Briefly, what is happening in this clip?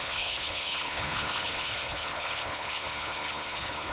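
Marinated chicken pieces sizzling in hot sunflower oil in a nonstick pan, the sizzle slowly dying down as the oil cools under the added chicken. There are a few short knocks scattered through it.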